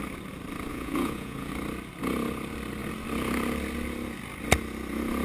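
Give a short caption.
KTM dirt bike engine running and revving up and down as the bike rides a rocky dirt trail, heard from a helmet-mounted camera, with sharp clattering knocks from the bike going over rocks.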